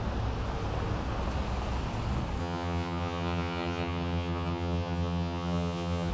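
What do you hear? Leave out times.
Steady street noise on a wet day: a constant hiss of rain and wet road under the low rumble of passing vehicles, with engine hums coming and going.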